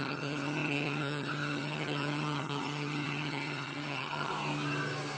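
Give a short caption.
Upright vacuum cleaner running on carpet, pushed back and forth, a steady motor hum with brush and suction noise.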